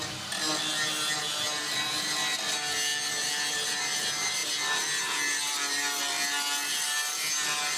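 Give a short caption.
Angle grinder cutting and grinding the sheet-steel fender apron.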